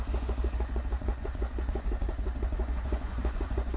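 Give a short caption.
The Flying Millyard's 5000cc V-twin, built from Pratt & Whitney Wasp radial cylinders, running at low revs under way, heard from on the bike as a steady fast beat of firing pulses with a deep throb beneath.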